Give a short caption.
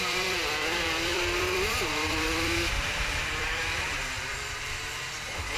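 An 80 cc racing motorcycle's engine heard onboard at full race pace, its pitch climbing and dropping sharply with each upshift.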